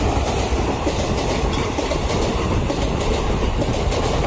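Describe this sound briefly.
Indian Railways express passenger train's coaches running past at speed: a loud, steady rush of wheels on rail with a constant rattling clickety-clack over the rail joints.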